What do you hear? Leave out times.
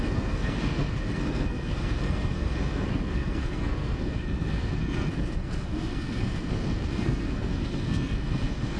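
Train running: a steady rumble with scattered clacks, typical of wheels passing over rail joints.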